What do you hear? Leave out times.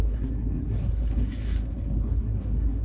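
A person biting into and chewing a McDouble cheeseburger, with short crinkles of its paper wrapper, over a steady low hum inside a car cabin.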